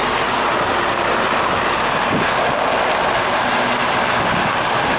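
Diesel engine of a semi-trailer truck running at low speed as the articulated lorry manoeuvres slowly, a steady drone.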